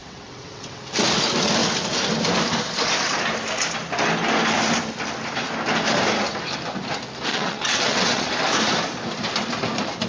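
Excavator bucket crushing a car body: loud, continuous crunching and grinding of sheet metal with repeated crashes, starting suddenly about a second in. Before that, only the excavator's engine hum is heard.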